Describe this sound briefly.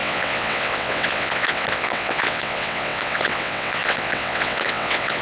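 Rain falling.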